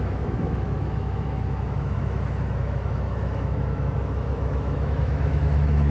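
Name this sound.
engine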